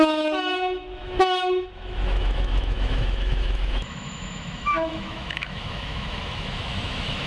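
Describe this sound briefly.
Horns of British passenger trains sounded in about six separate short blasts, several of them two notes one after the other. Between the blasts is the steady rumble of trains running through the stations.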